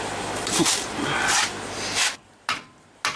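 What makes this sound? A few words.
brake caliper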